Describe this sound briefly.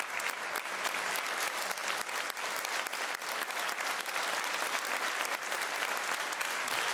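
Crowd applauding steadily: a long, dense run of clapping that keeps an even level throughout, with the people on stage clapping along.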